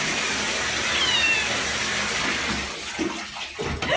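Steady rush of water in a toilet bowl, with a cat giving one short falling meow about a second in. From about three seconds in, bumps and scrabbling and splashing as the cat slips and tumbles into the bowl, loudest just before the end.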